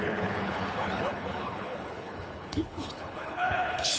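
Boxing-arena hall noise: a murmur of spectator voices with scattered short shouts, and a couple of sharp thuds from the ring about three-quarters of the way through.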